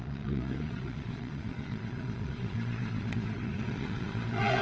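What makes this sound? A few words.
freight train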